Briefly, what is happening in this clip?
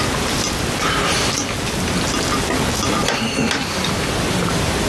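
Mukbang eating sounds: forks clinking and scraping against plates of spaghetti, with wet chewing of pasta and chicken. Scattered sharp clicks over a steady noisy background.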